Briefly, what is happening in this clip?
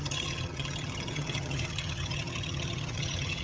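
1942 Farmall H tractor's four-cylinder engine running steadily, loud at the seat.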